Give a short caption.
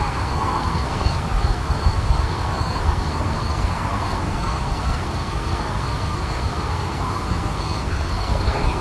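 Open-meadow ambience under a thunderstorm front.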